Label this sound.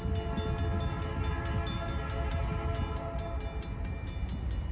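crossing bell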